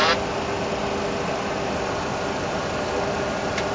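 Boeing 737 flight simulator's autopilot-disconnect warning, a repeating warbling wail, cuts off about a third of a second in. Then comes the simulator's steady engine and airflow sound with a faint steady hum.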